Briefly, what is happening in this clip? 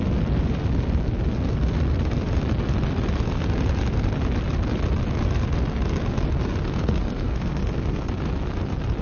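Space Shuttle launch.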